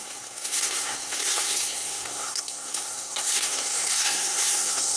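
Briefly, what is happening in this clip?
Irregular rustling and clicking from a window air conditioner's filter screen being handled.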